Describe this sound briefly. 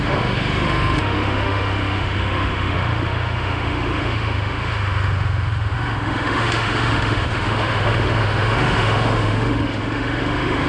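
Royal Enfield Himalayan's single-cylinder engine running steadily under way, with rushes of wind and tyre noise from riding over the wet gravel road.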